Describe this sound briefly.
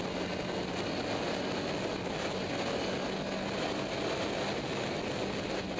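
Open racing car's engine running hard on track, heard from an onboard camera, its pitch climbing slowly and dropping back several times as it works through the gears, over heavy wind and road noise.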